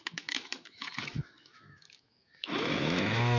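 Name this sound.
blender motor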